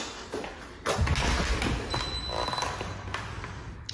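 A door's handle and latch clicking about a second in, then the door swinging open with a low rumble and a few lighter clicks.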